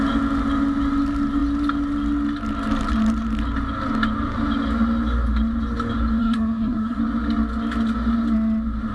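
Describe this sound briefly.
Engine of a BMW E30 race car heard from inside the stripped cabin, running at fairly steady revs with only small rises and dips in pitch, over a constant rumble of road noise.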